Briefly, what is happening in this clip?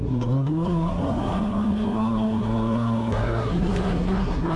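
Tuned Suzuki JB33 Jimny Wide engine, heard from inside the cabin, driven hard on a snow course. The revs stay high, drop sharply and climb again several times.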